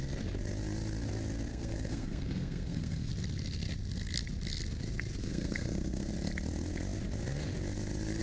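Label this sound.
dirt bike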